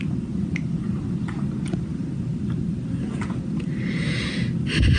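Low steady room hum with a few faint scattered clicks, then rustling handling noise and one loud thump about five seconds in as the recording device is moved around.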